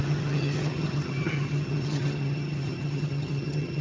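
A steady low engine rumble, with a faint steady high-pitched whine above it.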